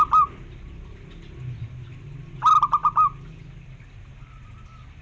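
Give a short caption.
Zebra dove (perkutut) cooing.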